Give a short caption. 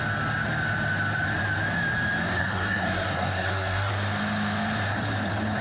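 A USRA B-Modified dirt-track race car's V8 engine running hard at racing speed, heard from inside the cockpit.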